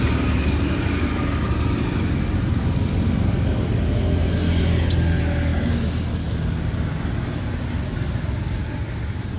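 Low engine rumble of a passing motor vehicle, growing louder toward the middle and then fading, with a single sharp click about four and a half seconds in.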